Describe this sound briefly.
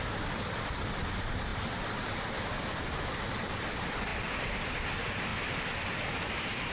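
Tall waterfall with several streams plunging onto rocks: a steady, even rush of falling water.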